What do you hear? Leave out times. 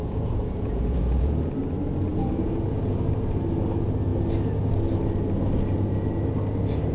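Inside an Orion VII NG hybrid bus under way.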